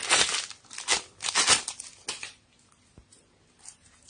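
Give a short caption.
Plastic zip-lock bag crinkling and crackling as it is handled and peeled away from a bagful of soft slime, mixed with sticky crackles from the slime.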